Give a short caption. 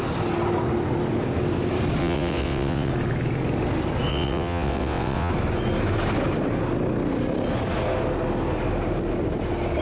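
Steady engine and traffic noise heard from inside a bus riding with open windows, with motorcycle tricycles running close alongside.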